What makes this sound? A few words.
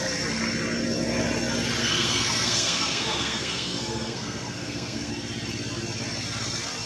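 engine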